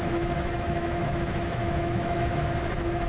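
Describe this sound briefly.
Freight locomotive running light on the track, heard from inside its cab: a steady low rumble of wheels on rails with a constant hum, and an occasional click.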